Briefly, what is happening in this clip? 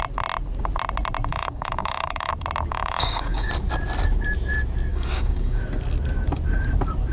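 Low, steady drone of a truck driving slowly, heard from inside the cab.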